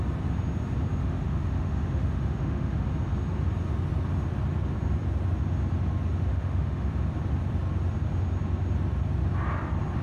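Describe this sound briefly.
Steady low drone of heavy machinery running on an offshore jack-up drilling rig's deck, with a faint hum under the rumble.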